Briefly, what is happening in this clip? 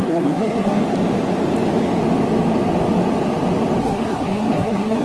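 Blizzard wind buffeting the microphone.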